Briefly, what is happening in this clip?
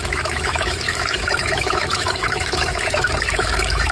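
Shallow, slow-moving creek trickling and babbling over rocks in a steady, even flow.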